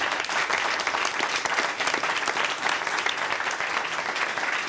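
Audience applauding: many people clapping at an even, steady level.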